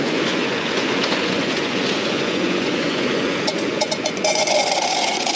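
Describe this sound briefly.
Small stream rushing steadily over rocks.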